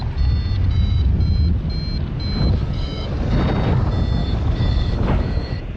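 Paragliding variometer beeping in short, quick, high-pitched tones, about three a second, the sound it makes when the glider is climbing in lift. Wind noise from the airflow buffets the microphone underneath.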